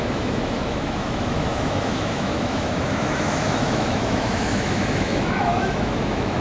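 Street traffic: cars driving past close by at low speed, a steady rumble of engines and tyres that swells slightly about halfway through as a car passes.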